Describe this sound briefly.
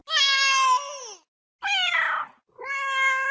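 Domestic cats meowing.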